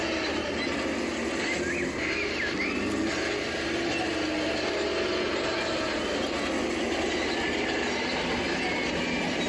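Scale RC Tiger I tank driving, its Elmod Fusion Pro sound unit playing a simulated Tiger engine running through a small onboard speaker, the pitch wavering as the throttle changes. A few brief high squeaks come about one and a half seconds in.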